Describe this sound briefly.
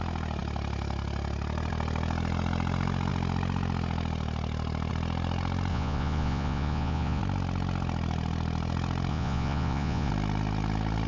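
Modified New Holland 3630 tractor's diesel engine working under load, pulling a heavy disc harrow.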